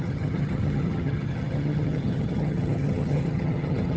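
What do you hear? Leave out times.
Kubota DC-70 Plus combine harvesters running while cutting rice: a steady diesel engine drone with the clatter of the cutting and threshing gear.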